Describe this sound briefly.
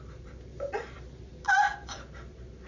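A woman's wordless vocal outbursts.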